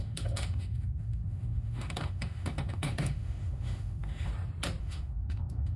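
Small plastic clicks and taps as the circuit board of a NEGN 620A multimeter is pried out of its plastic case and handled. Two sharper knocks come about two and a half and four and a half seconds in.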